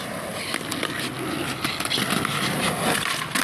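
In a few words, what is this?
skateboard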